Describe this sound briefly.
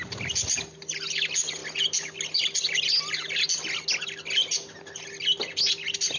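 A flock of budgerigars chattering: many rapid high chirps and warbles, with a steady low hum underneath.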